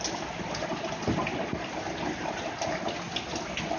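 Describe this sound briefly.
Heavy rain falling steadily, with scattered drops ticking sharply close to the microphone.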